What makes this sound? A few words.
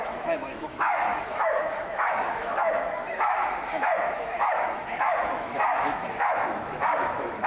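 dog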